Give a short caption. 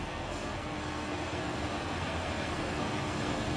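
Diesel multiple-unit trains at a station platform.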